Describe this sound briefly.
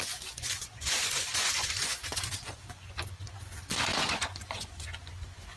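Split bamboo strips and thin wooden poles rustling, scraping and clattering in irregular bursts as they are handled and worked into a pole frame by hand.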